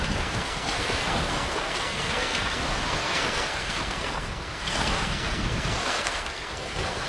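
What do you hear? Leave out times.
Wind buffeting the microphone over a steady rush of noise.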